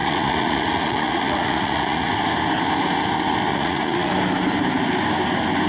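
Steady rushing outdoor race noise: the lead car and a group of racing cyclists going past on a descent, blurred into an even noise with a faint steady hum.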